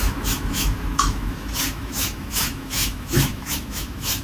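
Silicone pastry brush swishing over a baked biscuit in quick back-and-forth strokes as it wets it with water; faint soft swishes, about two or three a second.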